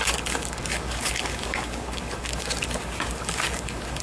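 Stiff clear plastic bearing packaging crinkling and crackling as gloved hands twist and pull at it, with a couple of sharper clicks.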